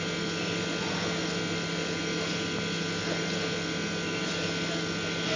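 Steady low hum with faint hiss, an even background drone with no distinct events.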